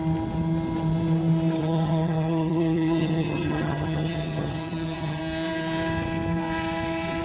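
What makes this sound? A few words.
model boat engine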